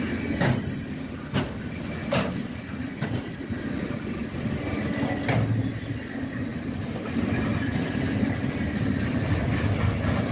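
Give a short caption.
Freight train of loaded flatcars rolling past close by: a steady rumble and clickety-clack of steel wheels over the rail joints, with several sharp clanks.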